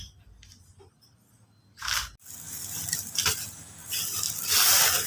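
Thin black plastic bag crinkling and rustling in the hand, with light scraping of a wooden stick on concrete, as cat droppings are scooped up. This begins about two seconds in, after a quiet start, and comes as repeated crackly handling noises.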